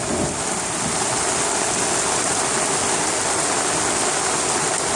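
Heavy rain pouring steadily onto a lawn and pavement, a dense even hiss, with a brief low rumble just at the start.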